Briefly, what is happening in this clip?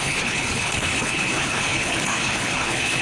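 Computer mouse clicks.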